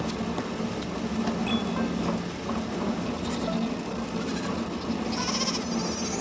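Sheep bleating over a steady hum of conveyor machinery.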